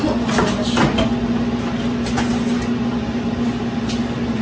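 Kitchen knife slicing a red onion on a cutting board, a few irregular taps of the blade on the board, over a steady low hum.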